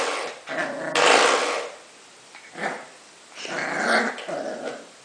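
Cavachon puppy growling in a string of short bursts.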